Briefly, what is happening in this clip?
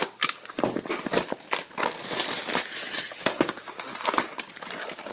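Cardboard Topps Chrome hobby box being torn open and its foil-wrapped card packs pulled out and stacked.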